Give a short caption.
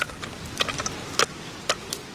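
A hand mixing seasoned lionfish in a small metal pot, giving scattered sharp clicks and clinks against the pot over a steady low background noise.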